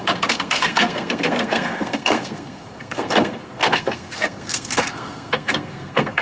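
Keys clicking, jangling and scraping in a front-door lock, a string of short sharp clicks and knocks. The key won't open the door because the lock has been changed.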